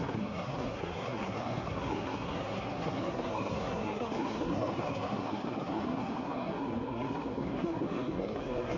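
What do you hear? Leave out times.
Container flat wagons of a freight train rolling steadily past: continuous wheel-on-rail rumble with clickety-clack ticks as the wheels cross rail joints.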